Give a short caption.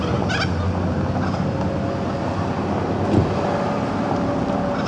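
Birds calling, with short calls scattered at irregular intervals over a steady outdoor background noise.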